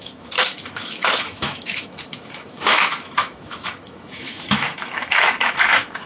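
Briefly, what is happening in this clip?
Plastic packaging crinkling and rustling in irregular bursts as a sixth-scale figure's accessories are unpacked, with short sharp crackles among them.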